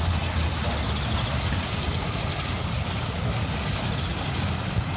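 Steady splashing hiss of small fountain jets falling into a tiled water channel, over a low rumble.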